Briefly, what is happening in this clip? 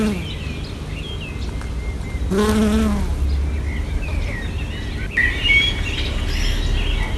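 Small birds chirping and singing in many quick short notes.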